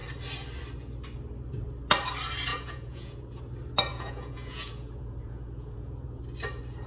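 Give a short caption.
Metal spatula scraping wet spent brewing grain out of a stainless steel pot: a dozen or so irregular scrapes and clinks against the pot wall, over a steady low hum.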